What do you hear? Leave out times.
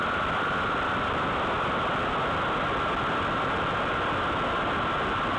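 Sport motorcycle engine held at high revs at top speed, a steady high-pitched whine over a loud, even rush of wind and road noise.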